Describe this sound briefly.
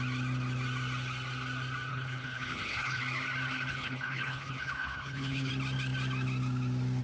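Holden Rodeo ute doing a burnout: engine held at high revs with the rear tyres spinning and squealing on the pad.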